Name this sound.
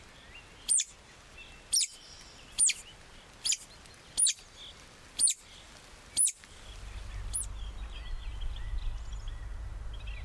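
bird call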